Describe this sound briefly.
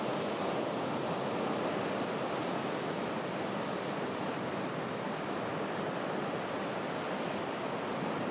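Ocean surf washing onto a beach at low tide: a steady rush of breaking waves that swells slightly louder now and then.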